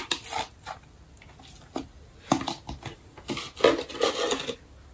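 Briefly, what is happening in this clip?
Blue slime being pulled out of a small plastic container and dropped into a plastic bin of other slimes, making quiet sticky clicks and crackles.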